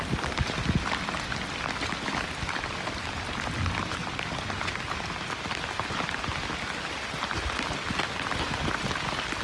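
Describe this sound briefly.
Steady rain falling.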